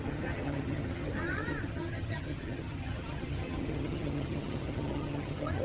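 Boat engine running steadily with a continuous low drone, with people's voices faintly in the background.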